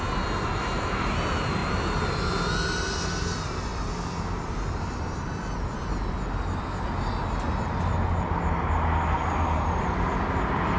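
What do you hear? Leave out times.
GEPRC CineLog 35 FPV drone flying, its motors whining and rising and falling in pitch as the throttle changes, over a steady low rumble.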